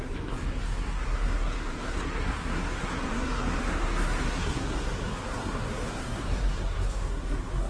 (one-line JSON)
{"title": "Žilina, Slovenská republika - Outside the train station", "date": "2014-12-06 13:30:00", "description": "Recorded with smart phone outside the station, near the road.", "latitude": "49.23", "longitude": "18.75", "altitude": "332", "timezone": "Europe/Bratislava"}